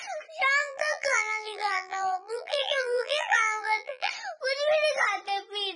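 A young girl crying as she talks, in a high-pitched, tearful voice with drawn-out phrases and short breaks between them.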